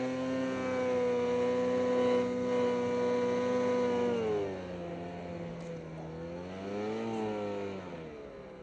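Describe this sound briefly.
Snowmobile engine running at low revs.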